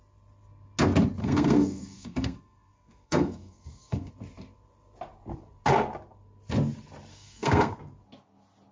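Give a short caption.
Irregular knocks, thunks and clatters of shelves, drawers and containers being handled and set down inside a refrigerator during cleaning.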